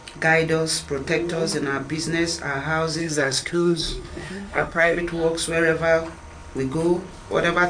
FUgE, Hamm, Germany - Give thanks for a successful meeting....
We are with many women in the small upstairs meeting room at FUgE. Yes-Afrika e.V. invited for its first Women’s Forum. The event was organized by Yes-Afrika members Yvonne, Glory and Claudia. We celebrated the day in a full house, with lively participation of women from the community, and our table of refreshment was overflowing with food all the women had brought along to share. The idea of the event was to introduce Yes-Afrika, and ourselves as women members of the club, to whom the women from the community can come with their questions, ideas, needs and projects. We made audio recordings of our opening and closing prayers and songs, and of the feedback from the women…
Find all recordings from the event here: